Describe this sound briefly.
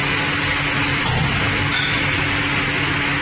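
Multifunction glass cutting machine's loading arm working as it tilts a glass sheet up off the rack: a steady machine hum.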